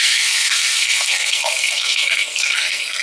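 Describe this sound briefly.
Water poured in a steady stream into a kadai of fried potatoes and spiced tomato masala, splashing into the pan.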